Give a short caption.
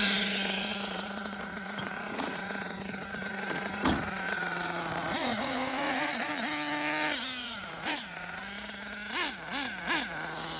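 Nitro glow engine of a Kyosho Inferno NEO ST 3.0 RC truggy running, holding a steady note for stretches between quick throttle blips that rise and fall in pitch.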